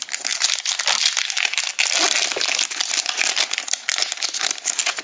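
Foil wrapper of a Topps Chrome trading-card pack crinkling and tearing as it is pulled out and opened by hand, a dense crackle throughout.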